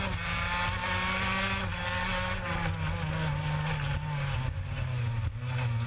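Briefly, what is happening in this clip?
Onboard racing kart engine with Gilera engines.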